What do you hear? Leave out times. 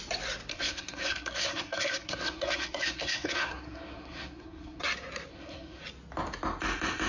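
Kitchen utensils knocking and scraping on a plastic mixing bowl of thick cake batter.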